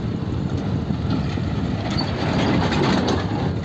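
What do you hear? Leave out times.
Motorcycle engine running steadily while riding over a rough dirt road, with road rumble and wind noise on the microphone.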